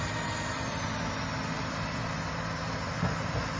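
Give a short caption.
Komatsu PC200 hydraulic excavator's diesel engine running steadily, with a scattering of sharp knocks and clanks as the machine works the ground.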